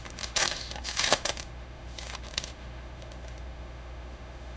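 Foil booster pack wrapper crinkling and tearing open as a pack is opened, in a few short rustles during the first two and a half seconds, then only faint room hum.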